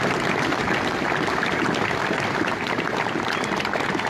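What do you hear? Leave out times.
A crowd applauding, sustained clapping that keeps up at an even level.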